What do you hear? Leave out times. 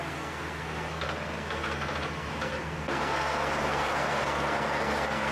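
Diesel engines of FAUN heavy-haulage ballast tractors running steadily at a low, even pitch.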